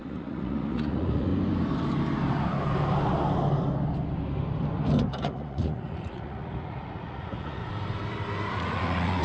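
Road traffic going by, a steady hum that swells and eases. A few sharp clicks about halfway come from a key turning in the truck's door lock, and a latch click near the end from the door handle being pressed.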